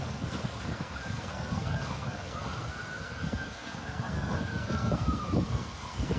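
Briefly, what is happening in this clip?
An emergency vehicle's siren.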